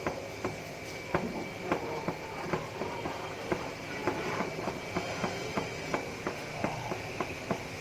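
Slotted spoon stirring semolina into boiling milk in a nonstick pan, its edge clicking and scraping against the pan about two or three times a second. This is the lumpy sooji halwa mixture being worked smooth right after the semolina goes in.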